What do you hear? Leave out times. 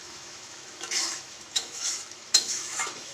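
Curry sizzling steadily in a steel kadai.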